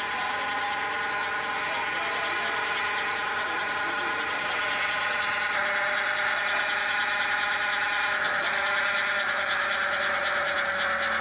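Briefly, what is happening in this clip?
Massey Ferguson 9500 tractor engine and hydraulic auger drive running steadily as the tractor-mounted auger bores into the ground, with a strong pitched whine.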